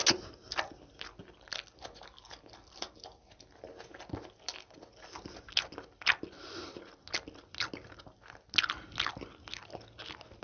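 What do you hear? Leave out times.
Close-miked mouth sounds of someone eating chicken gizzard curry with roti by hand: wet chewing, lip smacks and bites in a steady run of sharp clicks.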